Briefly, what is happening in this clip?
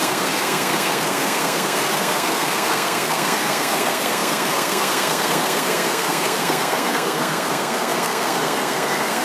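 Creek water rushing steadily over rocks and small rapids.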